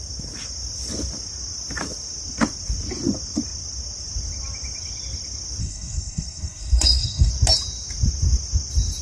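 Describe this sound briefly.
Machete chopping cassava stems (maniva) into planting cuttings: sharp chops in groups of two to four, each with a brief metallic ring. A steady high insect buzz runs underneath.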